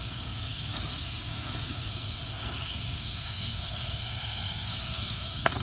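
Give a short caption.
Compressed air and water spraying from a travel trailer's outdoor shower head as the water lines are blown out with an air compressor.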